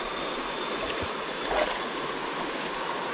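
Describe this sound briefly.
River water running in a steady rush, with a few brief splashes scattered through it.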